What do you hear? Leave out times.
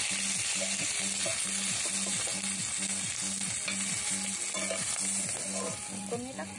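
Hilsa fish heads sizzling as they fry in hot oil in a karahi.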